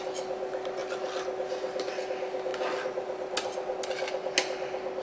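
Chocolate tempering machine running with a steady hum that flutters quickly and evenly. Over it come scattered scrapes and taps of a scraper and chocolate mould, with a sharper knock near the end.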